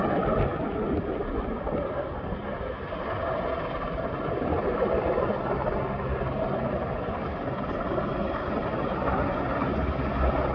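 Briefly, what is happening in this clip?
EH101 Merlin helicopter approaching, its rotor and turbine noise growing steadily louder.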